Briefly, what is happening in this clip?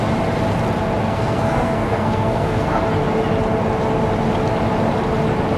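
Steady drone of cruise ship machinery, a few constant whining tones over a low rumble.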